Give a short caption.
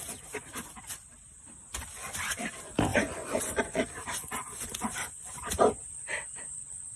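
A dog sniffing and panting in short, irregular bursts, with grass rustling as it moves.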